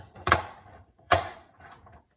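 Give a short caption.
Plastic packaging around a rack of pork ribs being slit with a knife and pulled off, crinkling and rustling, with the meat and knife knocking on a plastic cutting board.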